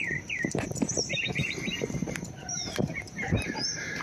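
Several small birds chirping and calling in quick short notes, over a steady high insect buzz, with scattered light knocks and crunches throughout.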